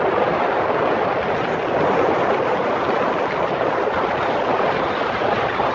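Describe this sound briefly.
Motorcycle riding at speed: a steady rush of wind and road noise over the engine.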